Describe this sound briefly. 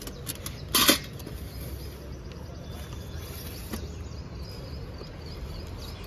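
Outdoor street ambience with a steady low rumble and birds chirping, over close handling noise: newspaper rustling and small clicks as dhokla is wrapped beside a steel hanging balance.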